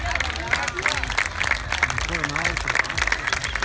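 Audience applauding with scattered clapping, while voices talk in the crowd.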